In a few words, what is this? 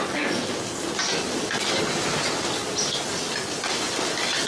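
spoon stirring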